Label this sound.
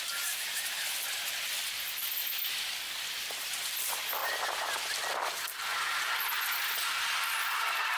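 vehicle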